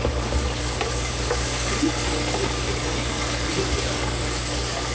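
Sliced bottle gourd and ground pork sizzling in a nonstick frying pan as they are stirred with a wooden spatula, with a few light taps of the spatula against the pan.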